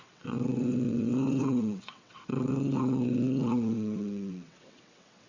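Bolognese dog singing with its muzzle raised: two long, low, growly howls, each dropping in pitch at its end, begging for a treat.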